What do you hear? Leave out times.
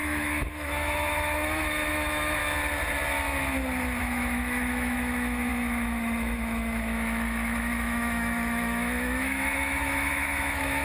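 BMW S1000RR superstock's inline-four engine running at high revs on track, its note rising and falling as the rider works the throttle.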